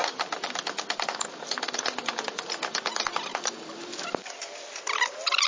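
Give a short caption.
Hatchet chopping and trimming wooden pieces into stakes: a quick, irregular run of sharp knocks.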